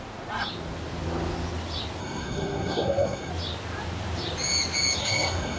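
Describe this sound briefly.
Birds in a parrot aviary calling.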